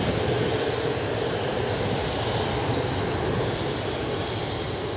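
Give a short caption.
Jet engines of a Boeing 767 airliner on final approach to landing, a steady jet noise with a high whine.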